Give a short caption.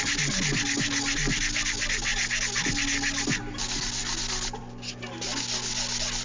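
Hand sanding the cast-iron deck of a BMW M50 engine block with a gritty sanding sponge: quick, rhythmic back-and-forth rubbing strokes.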